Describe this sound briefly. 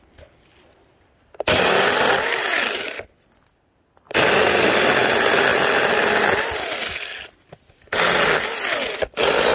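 Alreysue cordless battery-powered mini chainsaw cutting through a branch about 2 inches thick.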